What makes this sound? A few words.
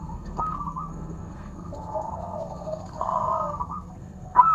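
zebra dove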